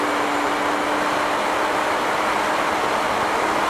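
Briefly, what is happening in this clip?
Kenworth T800 dump truck's diesel engine running with the hydraulic hoist raising the dump bed.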